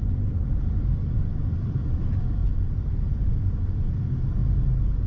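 Steady low rumble of a Citroën car driving, its engine and road noise heard from inside the cabin.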